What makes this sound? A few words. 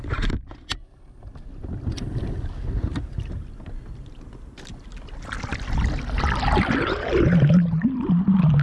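water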